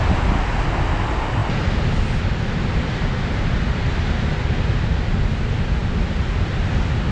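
Goðafoss waterfall rushing steadily, with wind buffeting the microphone.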